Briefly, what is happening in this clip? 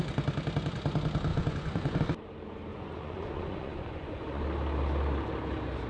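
Vintage motorcycle engine running close by, its exhaust firing in rapid even pulses.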